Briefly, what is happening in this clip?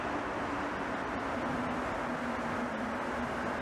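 Rubber-tyred Montreal metro trains: an MR-73 pulling out.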